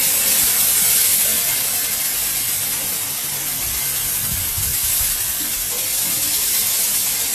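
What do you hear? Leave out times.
Thick steak sizzling on a hot barbecue grill: a steady hiss of fat and juices searing on the grate.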